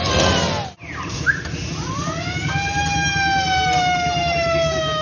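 A siren wailing, its pitch rising once and then sliding slowly down, over a steady low rumble. The sound cuts out sharply for an instant about a second in.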